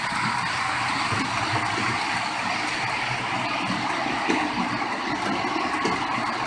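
HO-scale model freight train, a D443 locomotive with Hbbillns wagons, rolling past on the layout track: a steady rushing whir of the wheels on the rails and the model's motor, with faint fine clicks running through it.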